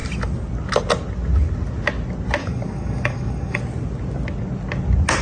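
Hand screwdriver turning a screw into a smart door lock's back panel: scattered sharp metallic clicks and taps, the loudest about five seconds in.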